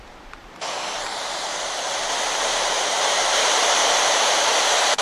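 Spirit box (radio-sweep ghost-hunting device) switched on about half a second in: loud radio static hiss that swells steadily. Near the end it breaks into rapid, even chops, several per second, as the device sweeps through stations.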